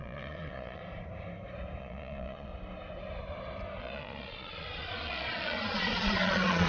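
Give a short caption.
KingTech 210 G4+ model jet turbine in a flying RC jet.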